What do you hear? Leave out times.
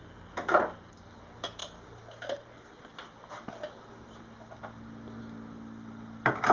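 Metal spoon scraping and clinking against a jar of freshly churned butter: scattered knocks and clicks.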